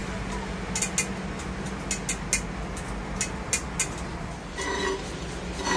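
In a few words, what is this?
gas forge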